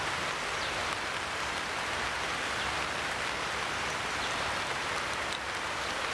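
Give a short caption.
A steady, even hiss with no buzzing and no distinct events.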